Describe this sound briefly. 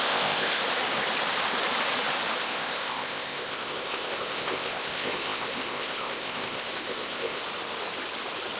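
Mountain stream flowing over rocks.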